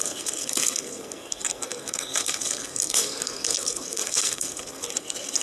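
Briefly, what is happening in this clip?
Dry dead twigs and brush crackling and rustling, with several sharp snaps of sticks breaking.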